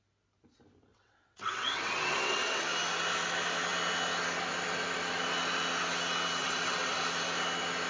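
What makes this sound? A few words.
vacuum cleaner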